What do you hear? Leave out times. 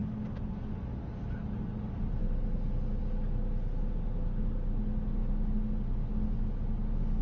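Scania S460 truck's inline-six diesel engine and road noise heard from inside the cab while driving, a steady low hum.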